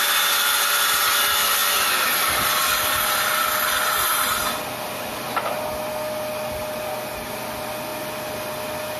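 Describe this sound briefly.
A shop vacuum runs steadily as dust extraction.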